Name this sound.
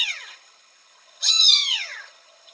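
kitten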